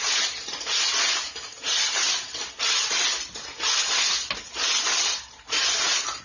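Crushed ice rattling and crunching inside a hand-shaken ice cream maker, in steady strokes about twice a second, with a brief pause near the end.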